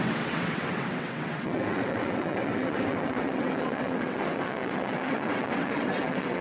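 Surf crashing, cut off sharply about one and a half seconds in by a train passing close by, its cars rattling steadily over the rails until it stops abruptly at the end.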